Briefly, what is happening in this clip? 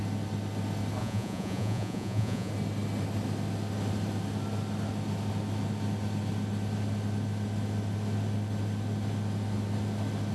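Cabin noise of a Jetstream 31's twin turboprops in cruise.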